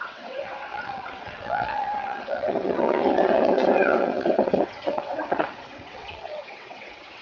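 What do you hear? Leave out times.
Water splashing and lapping in a swimming pool, with children's voices in the background.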